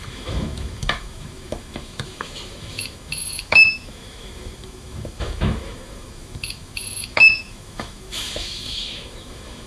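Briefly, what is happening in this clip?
Portable battery spot welder with its probes pressed onto the thick nickel strip of an 18650 cell pack.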